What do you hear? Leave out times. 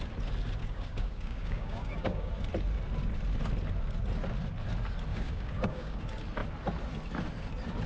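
Wind rushing over the microphone of a camera riding on a mountain bike down a rocky dirt trail.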